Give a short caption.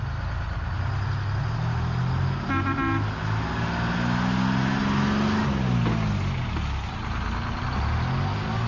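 Diesel semi-truck engine running steadily.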